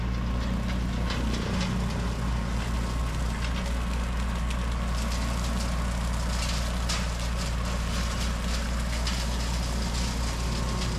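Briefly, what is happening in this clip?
Tractor engine running steadily under load while its rotary cutter (bush hog) chops through brush, briars and small saplings. Frequent cracking and snapping of wood comes from the spinning blades throughout.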